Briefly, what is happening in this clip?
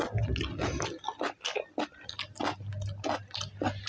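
Close-miked chewing of chicken biryani, with crisp crunching of raw onion slices and wet mouth clicks throughout.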